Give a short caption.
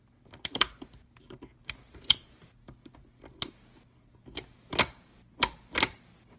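A Smith & Wesson pre-Model 27 .357 Magnum revolver's action being worked over and over.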